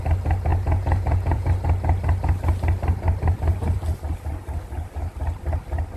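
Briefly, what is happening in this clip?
Ruston 2YD two-cylinder diesel engine of a narrowboat running under way, a steady rhythmic chugging beat.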